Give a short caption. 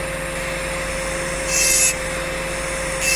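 Rotary engraving tool running with a steady whine. Its rough diamond burr is grinding dry on crystal glass in three short hissing strokes.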